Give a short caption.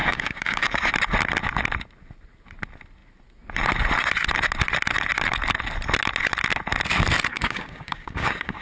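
Wind buffeting and jolting rumble on a GoPro carried on a dog's back harness while the dog runs through grass.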